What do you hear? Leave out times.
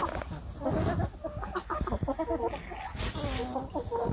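Flock of chickens clucking and calling in short bursts.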